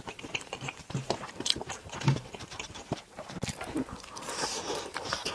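Close-miked eating of braised pork trotter: chewing with wet mouth clicks and smacks at an irregular pace. The loudest smacks come about two seconds in and just before the end.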